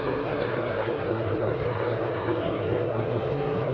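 Boeing 777-300ER's twin GE90 turbofan engines running loudly and steadily as the airliner rolls along the runway on its wheels.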